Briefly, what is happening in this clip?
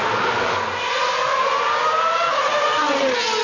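2013 Formula 1 cars' 2.4-litre naturally aspirated V8 engines at high revs, several heard at once around the circuit, their pitches rising and falling as they accelerate and lift.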